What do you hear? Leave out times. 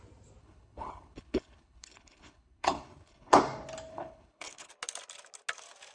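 Metal clinks and knocks of hand tools and suspension parts being handled during a coilover removal, irregular throughout.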